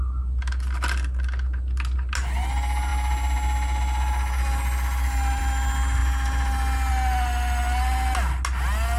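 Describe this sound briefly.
Small electric gear motor of a transforming RC toy tank whining as it swings the wing-like track panels open and shut.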